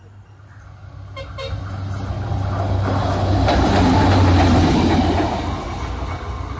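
Lanka Ashok Leyland rail bus, a converted diesel bus on railway track, running past: its engine hum and the noise of its wheels on the rails grow louder as it approaches, are loudest about two-thirds of the way through, then ease off as it goes by. A few sharp clicks come about one and a half seconds in.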